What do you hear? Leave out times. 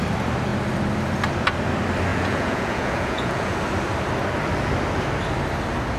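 Steady street traffic noise, passing vehicles with a low engine hum.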